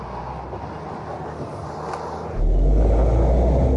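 Suzuki Jimny's 1.5-litre four-cylinder petrol engine running as the vehicle drives over a rutted off-road track. It is heard more distantly at first, then becomes suddenly much louder and closer about two and a half seconds in, with a steady low drone.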